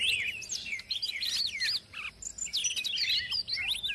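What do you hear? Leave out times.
Leafbirds (cucak ijo) calling noisily.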